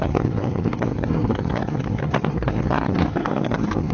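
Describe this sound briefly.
Aprilia Pegaso 650 Strada's single-cylinder engine running under way, mixed with wind rushing over the microphone.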